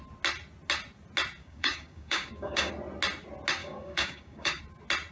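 Mechanical pyramid metronome ticking steadily at a brisk tempo, about two sharp clicks a second.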